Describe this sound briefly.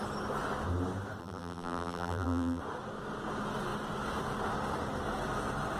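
Cabin noise inside a Volkswagen 17-230 OD city bus under way: steady engine and road noise.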